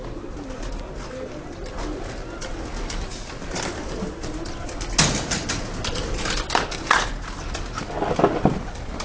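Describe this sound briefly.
Domestic pigeons cooing in a wavering, low murmur.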